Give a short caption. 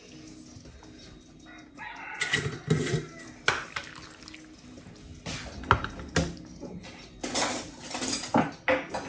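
Stainless-steel ladle clinking against ceramic bowls as pork ribs and broth are served, with chickens calling in the background.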